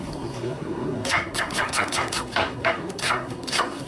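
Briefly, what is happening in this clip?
Chef's knife dicing an onion on a wooden cutting board.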